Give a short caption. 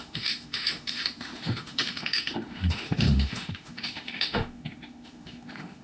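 Alloy bike rack and its metal support struts being handled and fitted together: many small metal clicks and taps.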